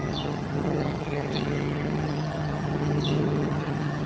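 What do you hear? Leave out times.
Diesel locomotive engine heard at a distance, a steady low drone, with small birds chirping repeatedly over it.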